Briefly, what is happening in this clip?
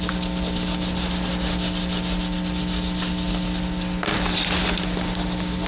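Pastel stick rubbed lightly across paper, a soft scratching, over a steady low hum.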